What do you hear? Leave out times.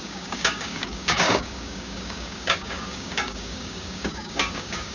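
Cab of a stopped two-foot-gauge steam locomotive, number 3: a steady hiss with about ten short, sharp scraping and clattering noises at irregular intervals.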